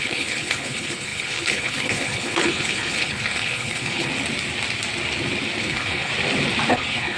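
Chopped onions frying in hot mustard oil in a frying pan, a steady sizzling hiss with a few sharp crackles, as a silicone spatula stirs them.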